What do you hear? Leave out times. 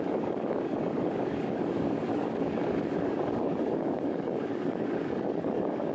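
Boat engine running steadily with a low hum, with wind noise on the microphone.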